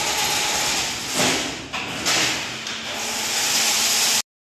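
Automatic chain link fence machine running, a loud, steady, hissing mechanical noise of wire and moving parts, with a sharper scrape about a second in. It cuts off abruptly near the end.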